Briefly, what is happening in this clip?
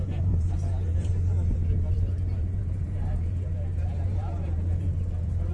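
Ro-ro ferry's engine running with a steady low drone, with voices talking indistinctly over it.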